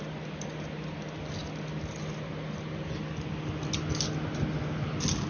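Steel chain handcuffs clinking and jingling as they are handled, in scattered short metallic clinks over a steady low hum.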